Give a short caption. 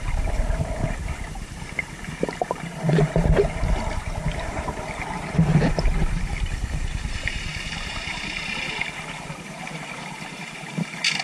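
Muffled water sloshing and gurgling around an action camera held underwater, with sharp splashy clicks and a louder rush in the last part as it comes up to the surface.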